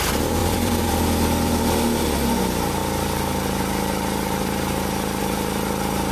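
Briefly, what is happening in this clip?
2014 Ford Focus SE four-cylinder engine heard at the tailpipe through its stock exhaust.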